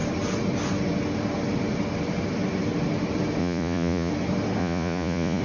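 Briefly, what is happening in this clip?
3D CNC wood milling machine running, its spindle cutting a wooden blank with a steady whine of several held tones.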